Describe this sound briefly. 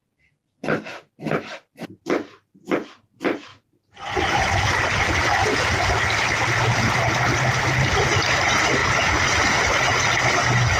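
A knife slicing tomatoes on a plastic cutting board: a run of sharp separate cuts.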